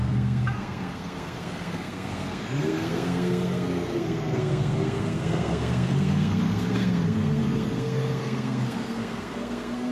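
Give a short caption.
Sports car engines revving and accelerating, their note swinging up and down several times.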